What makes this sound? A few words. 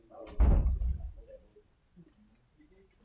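door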